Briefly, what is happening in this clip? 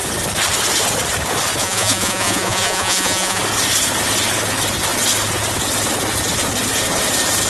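Large military helicopter close by, its rotor and turbine engines running loudly and steadily with a constant low drone as it hovers low, sets down on the grass and keeps its main rotor turning.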